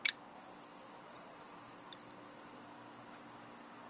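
Titanium lock bar of a Todd Begg Bodega framelock folding knife clicking as it is worked to show its over-travel stop: one sharp click about a quarter second in, then a much fainter click about two seconds later, over a low steady hum.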